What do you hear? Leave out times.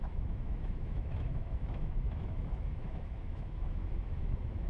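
A 4x4's engine running at low speed under a heavy low rumble as it crawls over a rough dirt trail, with small knocks and rattles from the bumpy ground and wind buffeting the microphone.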